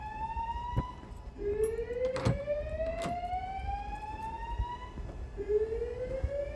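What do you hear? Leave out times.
Fire alarm voice-evacuation speakers on a Notifier NFS2-3030 system with DVC sounding the slow whoop evacuation tone.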